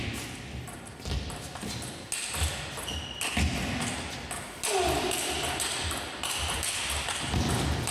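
Table tennis rally: the ball clicks sharply off rackets and table over and over, with a few short shoe squeaks on the court floor.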